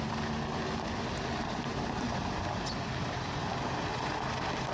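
Pickup truck engine running at low speed as the truck pulls slowly away, a steady low hum that fades about halfway through.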